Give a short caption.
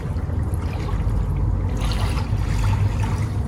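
Water lapping and trickling at the shoreline over a steady low rumble.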